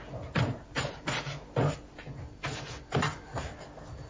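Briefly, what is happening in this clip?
A run of irregular sharp knocks and clicks.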